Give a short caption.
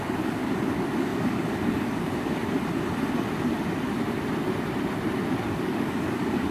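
Shallow rocky stream rushing over stones, a steady, even water noise.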